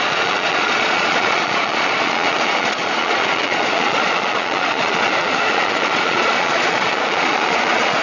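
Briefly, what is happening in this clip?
KRL Commuter Line electric multiple-unit train running past close by.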